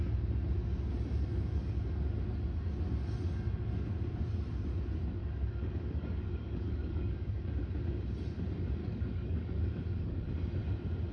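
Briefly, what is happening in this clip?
Freight train passing.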